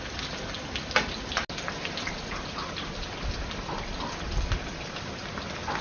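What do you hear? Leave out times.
Food sizzling in hot oil in a pan over an open wood fire, a steady sizzle with occasional sharp pops.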